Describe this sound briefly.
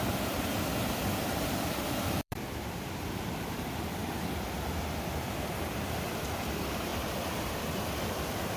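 Mountain creek rushing and cascading over boulders: a loud, steady white-water rush. Its tone changes abruptly a few times where separate clips are cut together.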